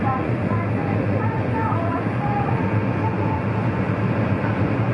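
Sightseeing boat's engine running steadily at speed, heard from inside the cabin, with the rush of water along the hull.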